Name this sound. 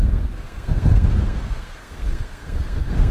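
wind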